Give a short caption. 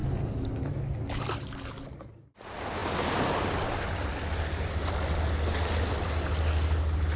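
Small lake waves washing over shoreline rocks, with wind rumbling on the microphone.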